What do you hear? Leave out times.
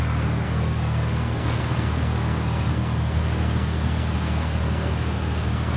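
Tour boat's engine running steadily, a deep, even drone, with the wash of choppy river water.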